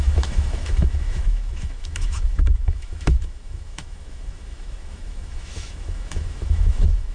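Camera handling noise inside a fabric hunting ground blind: a steady low rumble with scattered light clicks and taps as the camera is moved. The sharpest tick comes about halfway through.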